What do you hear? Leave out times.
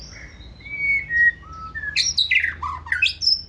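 White-rumped shama singing in the wild-type 'forest voice' style.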